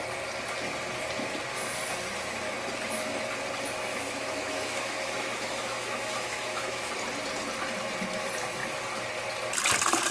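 Hot spring water running and splashing into an open-air rock bath, a steady sound; about nine and a half seconds in it turns suddenly louder and closer, as the hot water spills over the rocks of the inflow.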